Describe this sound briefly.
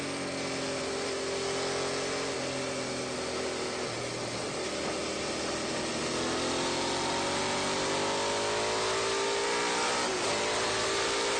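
Suzuki SV650's V-twin engine heard from on board at track speed, climbing in pitch through the gears with short drops at each shift, falling away and picking up again through the corners, over a steady wind rush.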